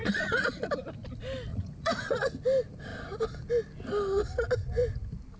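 A person's voice making many short, arching whimpering cries over a steady low rumble from the running jet ski.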